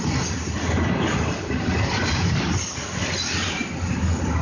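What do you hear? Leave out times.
Double-stack container well cars of a freight train rolling past at speed: a loud, steady rumble and clatter of steel wheels on rail, with a high hiss over it.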